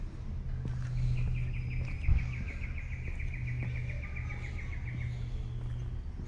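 A bird's long rapid trill, lasting about four seconds and falling slightly in pitch, over a steady low hum, with a single bump about two seconds in.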